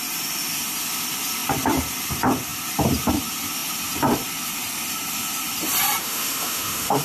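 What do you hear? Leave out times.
Vertical sawmill bandsaw running steadily.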